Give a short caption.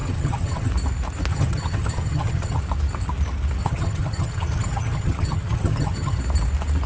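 Horse's hooves clip-clopping at a steady walk on a paved road while it pulls a carriage, over a steady low rumble.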